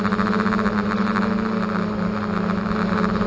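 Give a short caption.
X450 drone's electric motors and propellers humming in flight, heard close up from the onboard camera.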